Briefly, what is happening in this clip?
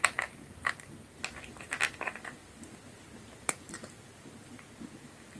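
Cat chewing dry kibble from a plastic bowl: a run of faint, irregular crunches and clicks.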